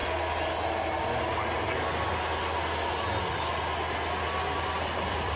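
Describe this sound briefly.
Radio-controlled tipper truck running with a steady engine-like hum as it drives off with its tipper bed lowering.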